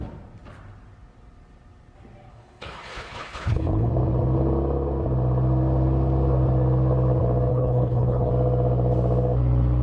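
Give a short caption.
Subaru WRX's 2.0-litre turbocharged flat-four (FA20DIT) cold-starting: a short beep and some clicks first.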